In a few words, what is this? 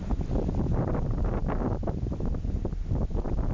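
wind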